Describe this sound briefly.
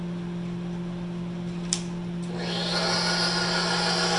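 Electric stand mixer whipping egg whites for meringue: a click.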